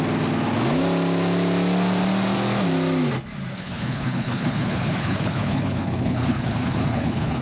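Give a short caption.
A 1500-horsepower monster truck engine, heard from inside the cab. It idles steadily, revs up with a rising pitch.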